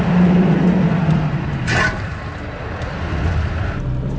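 Toyota Tacoma's 3.5-litre V6 running at low speed as the truck crawls over trail rocks, heard from under the truck. About two seconds in there is a single short knock: the underside shield striking a rock.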